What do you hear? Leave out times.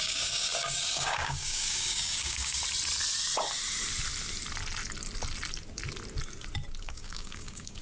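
A drink poured from a can over ice into a glass jug, the splashing pour rising in pitch as the jug fills.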